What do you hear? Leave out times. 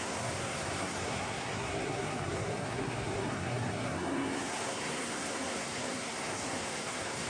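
Kohler 180 kW diesel generator set running steadily at constant governed speed, its John Deere 6081 inline-six diesel engine sounding through the enclosure.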